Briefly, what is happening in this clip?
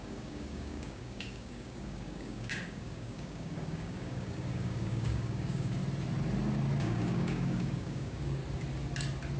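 Handling noise from AA batteries and a small plastic remote being picked up and set down: a few scattered sharp clicks and taps.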